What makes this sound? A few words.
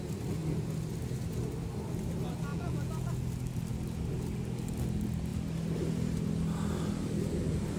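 vehicle engine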